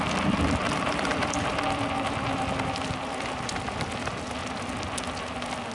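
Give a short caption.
Bicycle rolling along a paved trail with a steady tyre hum that slowly drops in pitch.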